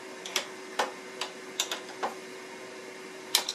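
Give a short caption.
Irregular small metallic clicks and taps, about a dozen, as a plunge router is handled during a bit change, from a dovetail bit to a straight bit, over a steady faint hum.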